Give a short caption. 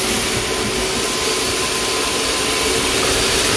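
iRobot Roomba robot vacuums (i7 and s9) running over spilled rice: a steady whir and hiss of the suction motor and brushes.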